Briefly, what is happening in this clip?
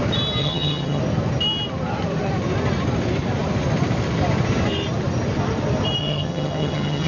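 Crowd voices over a steady traffic noise, with vehicle horns honking in about five short blasts.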